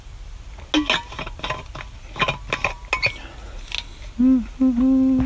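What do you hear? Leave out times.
A run of light clicks and taps.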